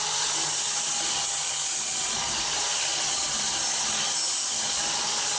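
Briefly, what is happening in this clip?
A few light knocks and clicks of handling.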